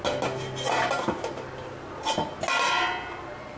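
Stainless steel lid clinking against the cake pan as it is handled and lifted off: several sharp metal knocks with a brief ring, the loudest about two seconds in.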